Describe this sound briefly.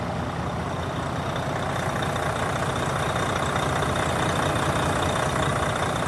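2013 Freightliner Cascadia's diesel engine idling steadily, heard at the open engine bay.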